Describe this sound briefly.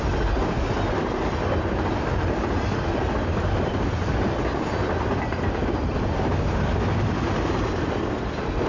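Double-stack container well cars of a freight train rolling past at speed: a steady noise of steel wheels running on the rails.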